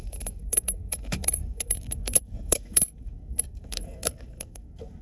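Car rolling slowly across a gravel lot: a low rumble with many sharp, irregular clicks and small pings of stones crunching under and flicking off the tyres.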